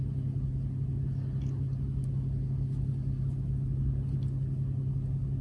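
Steady low hum of background room noise, with a few faint light clicks.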